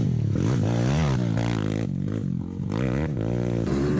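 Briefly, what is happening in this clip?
Pit bike engines, a Kawasaki KLX110 and a Piranha 125, revving hard on a dirt track, the pitch climbing and dropping again and again through throttle and gear changes.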